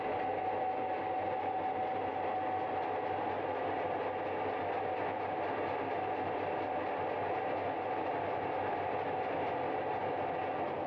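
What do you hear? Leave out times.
Meatball-forming machine running: its motor drives the gear-turned auger that pushes meatball dough out of the hopper nozzle, making a loud, steady mechanical whir.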